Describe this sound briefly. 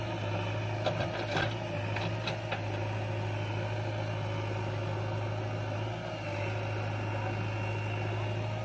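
JCB 3DX backhoe loader's diesel engine running under load in mud, in loud spells that rise and drop off abruptly.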